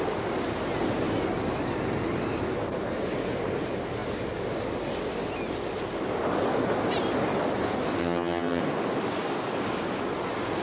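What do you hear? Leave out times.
Rough surf breaking and wind blowing steadily.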